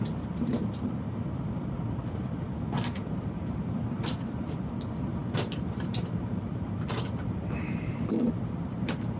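Cardboard shotgun shell boxes and loose plastic shotshells being handled and set down in a cardboard tray: a handful of separate soft knocks and clicks a second or so apart, the loudest near the end, over a steady low room hum.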